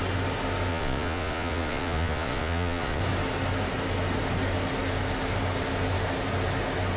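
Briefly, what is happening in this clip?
Heavy mining machinery at work, a Komatsu PC4000 excavator loading an XCMG haul truck.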